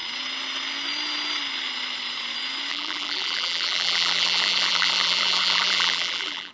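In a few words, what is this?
drill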